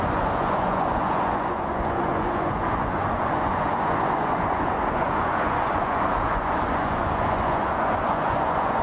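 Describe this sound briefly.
Steady motorway traffic noise: the tyres and diesel engines of lorries and cars passing continuously, blending into one even rushing sound.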